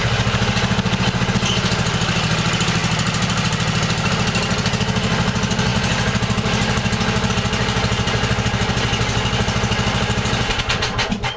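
Yard Machines 14.5 hp riding lawn tractor's engine running steadily with an even pulse, just after a cold start at 19 °F. It is switched off near the end and dies away.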